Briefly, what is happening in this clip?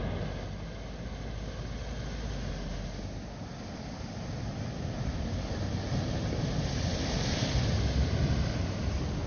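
Bicycles and cars driving through a deep flooded ford.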